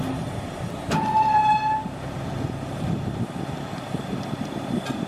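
Heavy diesel engines running steadily at idle from the crane and truck. About half a second in, a brief horn-like tone with several overtones sounds over the rumble.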